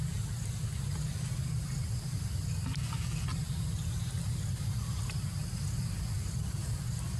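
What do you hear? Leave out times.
Outdoor ambience: a steady low rumble under insects chirring at a high pitch.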